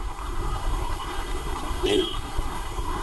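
Motorcycle engine running at low riding speed as a steady low rumble, with one short vehicle-horn toot about two seconds in.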